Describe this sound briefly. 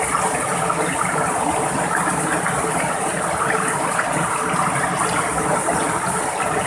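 Shallow mountain stream flowing steadily over small rock cascades and boulders.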